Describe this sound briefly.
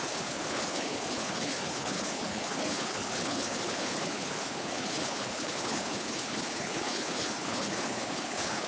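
A mountain river in flood after heavy rain, muddy water rushing over rocks and a waterfall in a steady loud rush.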